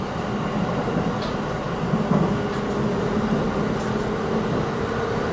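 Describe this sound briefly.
Electric train running slowly, heard from inside the car.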